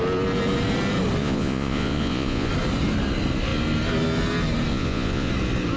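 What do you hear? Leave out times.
Ducati V4 superbike engine at high road speed, revs repeatedly falling and climbing as the rider rolls off, shifts and accelerates hard again.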